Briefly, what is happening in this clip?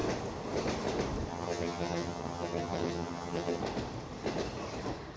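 WDP-4D diesel locomotive, with its EMD 16-cylinder two-stroke engine, passing at speed.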